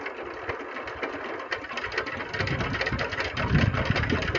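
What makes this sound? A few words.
tractor engine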